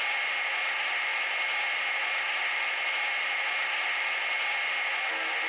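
O scale model diesel locomotive's onboard sound system playing a steady idling engine sound, a hissy drone through its small speaker while the train stands still. A brief faint pitched sound comes in about five seconds in.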